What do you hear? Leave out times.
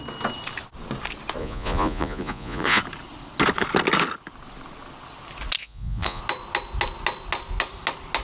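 Hammer tapping on metal at a vintage Schwinn road bike's handlebar stem: a few scattered knocks.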